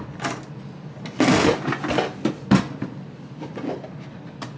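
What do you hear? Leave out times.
Hard cases and a bag being lifted out of an aluminium storage box and set on a table: scattered knocks and clicks.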